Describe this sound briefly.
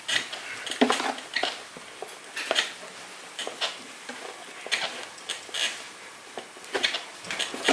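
Hands kneading sujebi dough in a plastic basin.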